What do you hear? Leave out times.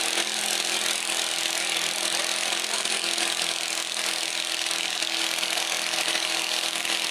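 Small garden tractor engines running hard at high revs while pulling the sled, with a harsh, chainsaw-like tone. First comes a Wheel Horse garden tractor.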